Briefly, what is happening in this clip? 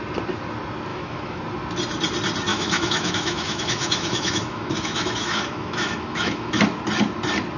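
Wire brush scrubbing a fresh flux-core MIG weld on thin galvanized steel sheet.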